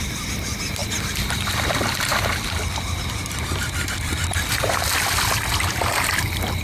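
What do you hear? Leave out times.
A small bass being reeled in on a baitcasting rod: faint reel winding and light clicks over a steady low rumble.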